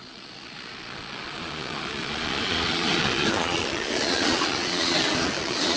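V set double-deck intercity electric train running through the station at speed without stopping: the rumble and rush of its wheels on the rails builds from about half a second in, peaks around three and a half seconds in, and stays loud as the carriages pass close by.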